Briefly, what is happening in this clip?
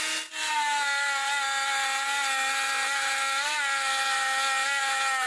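Small clicks of a jigsaw blade being fitted.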